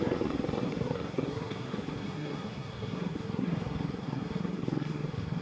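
Sikorsky CH-53K King Stallion heavy-lift helicopter setting down, its rotors giving a rapid low beat over steady turbine noise. The sound dips briefly about halfway through, then swells again as the machine sits on its wheels with rotors turning.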